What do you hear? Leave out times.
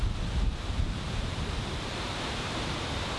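Wind blowing over an outdoor microphone: a steady, deep rush of noise with no break.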